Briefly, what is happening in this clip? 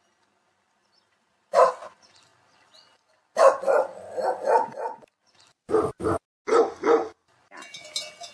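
A dog barking repeatedly.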